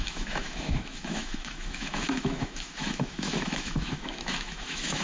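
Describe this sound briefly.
Footsteps and rustling in dry leaf litter as a person and a dog walk up, with irregular soft steps and scattered snaps of twigs and leaves.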